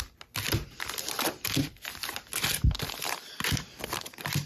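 Foil-wrapped Optic football trading card packs crinkling as they are handled and laid out on a table, in a string of short, irregular crackles.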